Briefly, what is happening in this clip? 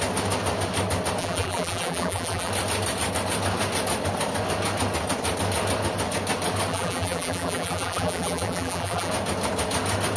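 LG front-loading washing machine running a wash with a small load tumbling in the drum: a steady motor hum with a fast, even whirring above it.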